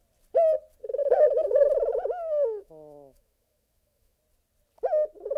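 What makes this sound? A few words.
goat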